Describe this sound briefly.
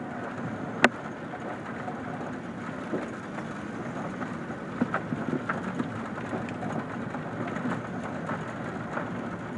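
Vehicle driving on a gravel track, heard from inside the cab: a steady crunching rumble of tyres on loose stones, with scattered sharp clicks and knocks of gravel and the body rattling.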